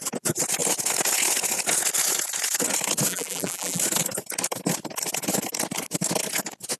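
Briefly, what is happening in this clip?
Folded paper rustling and crinkling as hands handle and glue it, with a glue stick rubbing over the paper flaps and many small clicks and taps.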